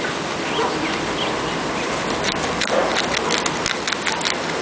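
Guinea pig chewing a long grass stem, a quick run of crisp crunching clicks that starts about halfway in. The loudest click comes just before the middle of that run.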